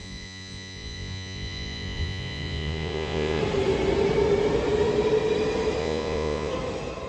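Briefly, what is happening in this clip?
A Stockholm metro C20 train leaving the platform.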